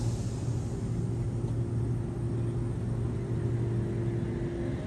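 Steady hum and low rumble of an electric suburban train at the station platform, with a low drone and a fainter higher tone holding level throughout.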